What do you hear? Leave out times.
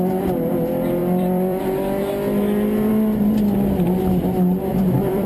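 Citroën Saxo rally car engine heard from inside the cabin, running hard at high revs under full acceleration. Its pitch climbs and dips several times as the car is driven flat out.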